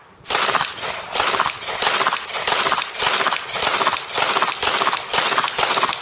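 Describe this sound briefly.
Beretta M9 9 mm pistol fired one-handed in a rapid-fire recoil-recovery drill.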